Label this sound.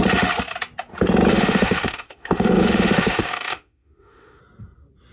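chainsaw starter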